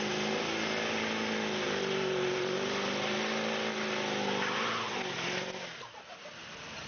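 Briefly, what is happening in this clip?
Diesel pickup trucks doing burnouts: the engine is held at high revs over the hiss and squeal of spinning tyres on pavement.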